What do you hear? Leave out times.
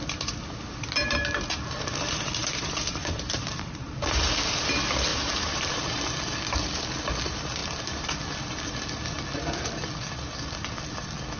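Butter sizzling under a slice of French toast frying in a nonstick frying pan, a faint steady hiss with scattered small pops. A few sharper clicks stand out.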